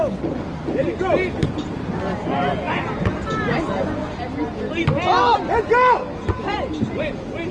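Shouts and calls from players and the sideline across an outdoor soccer field, loudest about five to six seconds in, with two sharp knocks about one and a half seconds in and about five seconds in.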